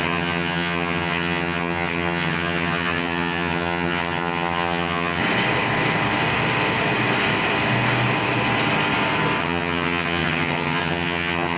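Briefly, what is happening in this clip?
Camphor tablet packaging machine running steadily: a continuous mechanical din with a steady hum and faint regular knocking from its moving parts.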